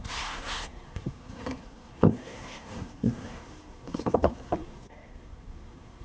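A long wooden rolling pin working a thin dough sheet on a wooden board: a brief rustle, then a series of light wooden knocks and clicks, several in quick succession near the end.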